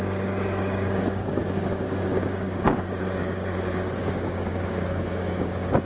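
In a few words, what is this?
motorcycle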